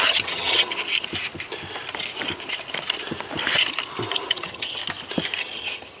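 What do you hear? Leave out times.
Crinkling and rustling of a truck engine's wiring harness and its ribbed plastic loom being pulled open by hand.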